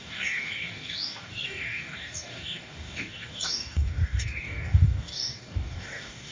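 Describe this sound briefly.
Birds chirping.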